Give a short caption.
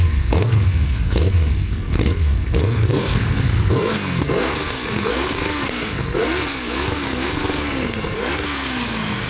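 Yamaha XJR1300's air-cooled inline-four engine through an aftermarket Delkevic exhaust silencer, free-revved while the bike stands still.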